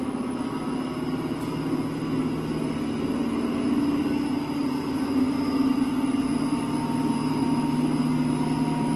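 Rousselet Robatel DRC50 vertical-axis decanter centrifuge spinning up on a variable-frequency drive, its belt-driven stainless bowl and 7.5 hp motor giving a steady hum with a faint whine. The pitch creeps slowly upward as the bowl accelerates through the middle of its ramp, between about 700 and 1300 RPM.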